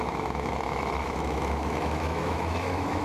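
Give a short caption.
Two-stroke racing kart engine heard onboard.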